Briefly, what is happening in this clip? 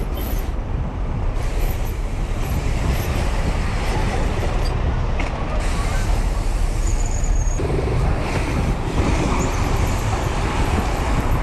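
Wind rushing over an action camera's microphone and city traffic as a mountain bike rolls along a busy street and pavement.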